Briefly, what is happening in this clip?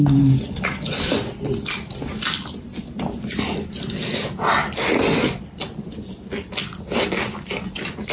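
Close-up wet chewing and mouth clicks of someone eating pork trotters, with many small sharp smacks throughout.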